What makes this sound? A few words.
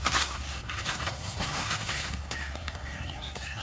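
bird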